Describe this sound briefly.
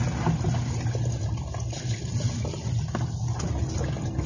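Water pouring from a garden hose into a basin, with splashing as a man bathes by pouring water over himself.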